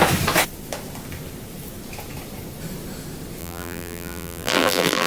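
A plastic bag of plaster crinkling as it is handled, briefly at first and then in a louder rustle near the end, with a quiet stretch in between.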